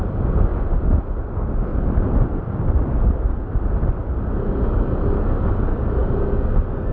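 Motorcycle riding noise: a steady rush of wind and road noise over the microphone, with the engine running underneath.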